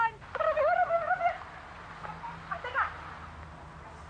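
A high-pitched voice calling out from a home video playing on a television, for about a second and a half, then faint room sound with a short rising call near the end.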